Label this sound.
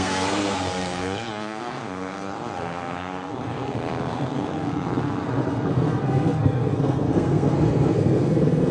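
motorcycle engine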